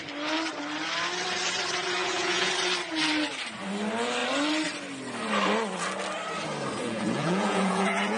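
Turbocharged BMW E30 race car drifting: its engine revs rise and fall several times with the throttle, dipping about three and a half, five and a half and seven seconds in and climbing again near the end, over tyre squeal from the spinning, smoking rear tyres.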